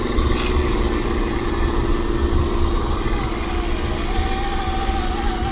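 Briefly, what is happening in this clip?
Radio-controlled scale crawler trucks driving over dirt and rock.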